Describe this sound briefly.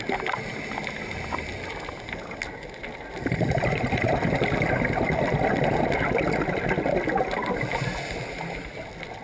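A scuba diver breathing through a regulator underwater.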